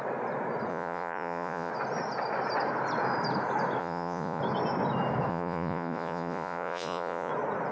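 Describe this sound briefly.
Outdoor background noise: a steady rushing hiss and rumble.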